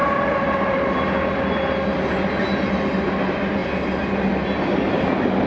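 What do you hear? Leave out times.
BNSF train led by locomotive 6796 passing.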